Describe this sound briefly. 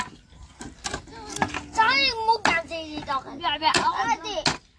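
Hammer blows on wooden pallet boards.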